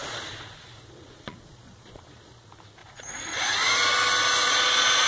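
A faint click, then about three seconds in a power drill fitted with a hole saw starts up, its whine rising in pitch as it winds up and then running at a steady speed.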